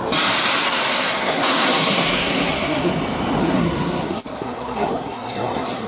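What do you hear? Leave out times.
Stationary Nankai electric commuter train giving a loud blast of compressed air from its brakes as the brake is set to emergency during the change of driving end at a terminal.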